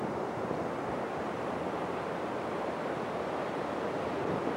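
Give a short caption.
Steady wash of ocean surf on a beach, an even noise with no distinct breaks, mixed with wind on the microphone.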